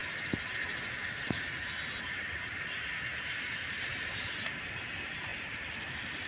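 Steady high-pitched insect drone, with a shrill swell that rises and cuts off sharply near the middle.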